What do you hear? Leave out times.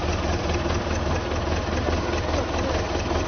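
Wheeled front-loader tractor's diesel engine running steadily at low revs, with a few faint bird chirps over it.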